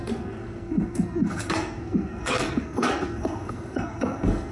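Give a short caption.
Small plastic pet-food bag crinkling and rustling in short crackles as a cat noses and pushes it around, with light scattered taps.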